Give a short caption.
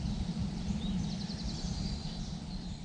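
Evening lakeside ambience: a steady low rumble with small birds calling faintly over it, including a few quick trills.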